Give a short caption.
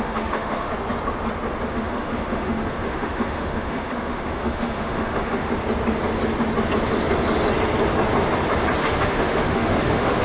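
BR Standard Class 9F 2-10-0 steam locomotive working hard with a goods train, its rapid exhaust beats and running gear on the rails growing steadily louder as it approaches.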